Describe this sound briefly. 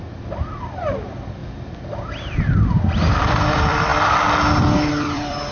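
Quickie 380 RC plane's brushless electric motor and propeller: two short throttle blips, each a whine that rises and falls in pitch.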